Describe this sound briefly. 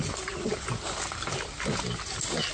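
Wild boars and boar piglets grunting now and then while they feed, with scattered short calls and small scuffling clicks among them.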